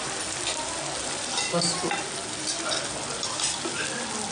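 Onion and tomato masala sizzling in oil in a frying pan, a steady soft hiss broken by many small pops and crackles.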